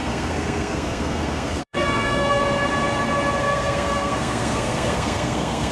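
Wind and harbour noise, a brief dropout, then a bugle sounds one long held note for about three seconds: the call that opens the 0800 ensign hoisting.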